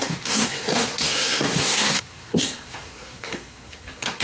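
Cardboard shipping box being handled: a scraping, rustling noise for about two seconds, then a few light knocks as it is moved and set down.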